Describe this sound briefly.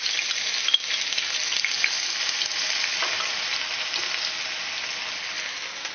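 Chopped shallots frying in very hot oil in a stainless steel skillet.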